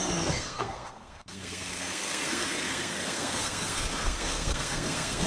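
A man briefly sings a few wavering notes. After an abrupt cut, a steady rush of spraying water hisses on.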